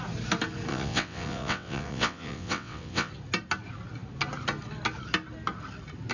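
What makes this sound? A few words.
spatula on griddle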